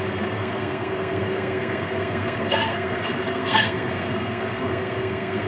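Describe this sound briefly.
Steady kitchen hum with a scattering of short, sharp clinks and scrapes of a spatula against a stainless steel wok as pieces of pan-fried fish are lifted out.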